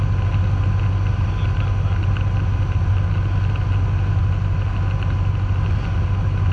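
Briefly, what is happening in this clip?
Cessna 172's piston engine and propeller running steadily in flight, heard from inside the cockpit: a loud, even, deep hum with no change in pitch.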